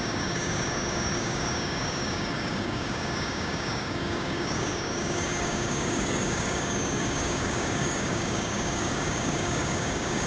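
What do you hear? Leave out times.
Raptor FPV model plane's electric motor and propeller, recorded by the onboard action camera: a steady high whine over a rush of wind noise.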